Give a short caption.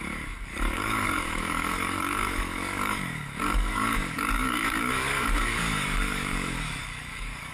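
Suzuki RM-Z450 four-stroke single-cylinder motocross engine under riding load, its revs rising and falling over and over as the rider accelerates and shifts around a dirt track.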